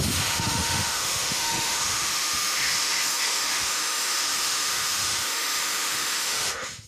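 Electric pressure washer running: a steady motor hum under the hiss of the high-pressure water jet. It cuts off suddenly about seven seconds in, leaving a few faint clicks.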